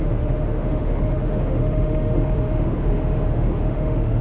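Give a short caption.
Trabant 601's two-cylinder two-stroke engine running steadily while the car drives along, heard from inside the cabin over low road rumble.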